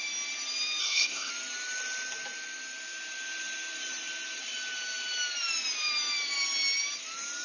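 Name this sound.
router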